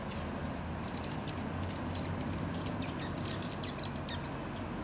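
Hummingbirds at feeders chittering, with many quick, high, short chips close together, over a steady low hum and a thin steady high tone.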